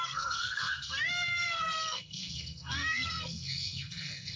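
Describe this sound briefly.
Kitten meowing repeatedly.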